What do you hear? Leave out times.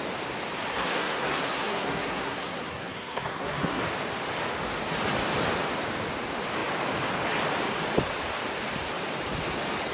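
Ocean surf breaking on a sandy beach.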